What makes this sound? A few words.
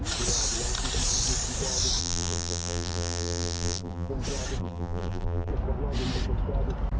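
spray can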